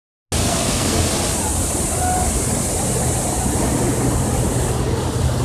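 Waterfall pouring down a stone wall into a pool: a loud, steady rushing hiss that starts suddenly about half a second in.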